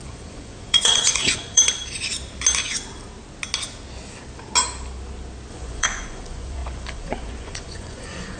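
A metal spoon clinking and scraping against a small stainless-steel bowl while curd is knocked out of it: about six ringing metallic clinks roughly a second apart, the first three loudest, the rest fainter.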